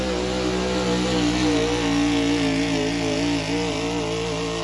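Gas engine of a 1970s Ford F-series pickup held at high revs under full throttle while dragging a weight-transfer pulling sled. The pitch stays high and steady, wavering slightly.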